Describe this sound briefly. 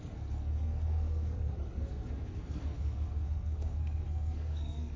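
Double-decker bus on the move, heard from inside the upper deck: a steady low engine and road rumble that swells and dips several times.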